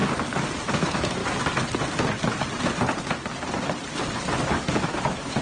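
Hailstones pelting the ground in a heavy storm: a loud, steady hiss made of countless small impacts.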